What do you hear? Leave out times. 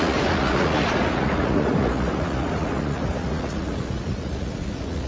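Thunder.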